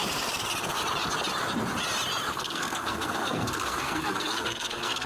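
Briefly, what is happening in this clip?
Steady rushing noise of wind and sea around a seabird feeding frenzy, with splashing and flapping as albatrosses and giant petrels scramble at a chum cage among a flock of cape petrels.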